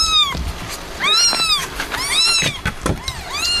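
Newborn Himalayan kittens mewing: about five short, high-pitched calls, each rising and falling in pitch, two of them overlapping near the middle.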